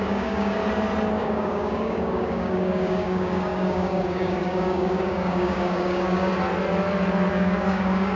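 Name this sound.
race car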